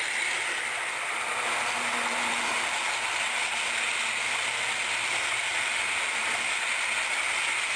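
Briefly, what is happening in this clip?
Model train coaches rolling past close by on model railway track.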